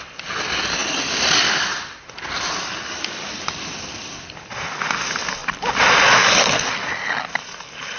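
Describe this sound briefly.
Racing skis carving and scraping on hard groomed snow, a hissing scrape that swells on each turn.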